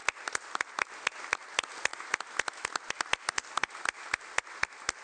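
Applause from a roomful of people clapping steadily, with individual hand claps standing out sharply from the rest.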